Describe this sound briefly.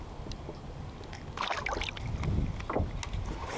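Small kayak on a lake: water lapping and slapping against the plastic hull, with many scattered clicks and knocks from handling the boat and a baitcasting rod and reel.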